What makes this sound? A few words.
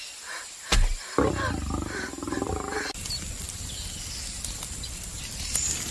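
dinosaur growl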